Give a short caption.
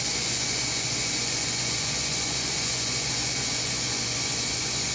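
Compressed air hissing steadily through an ARB tire inflator into a large aired-down off-road tire, fed by an Ingersoll Rand T30 shop compressor.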